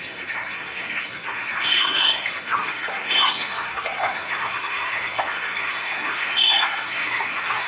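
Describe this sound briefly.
Hot oil sizzling and crackling steadily in a large steel wok as a batch of noodles deep-fries.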